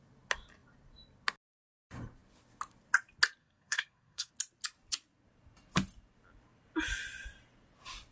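Handling noise as plush toys are moved about: a series of sharp clicks and taps, mostly between about one and a half and five and a half seconds in, and a short rustle about six and a half seconds in. The sound cuts out completely for about half a second near one and a half seconds in.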